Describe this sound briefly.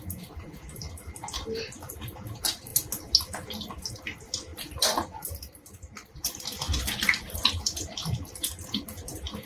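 Egg-coated shami kabab patties shallow-frying in oil on a tawa: a steady sizzle with frequent sharp crackles and pops from the spitting oil.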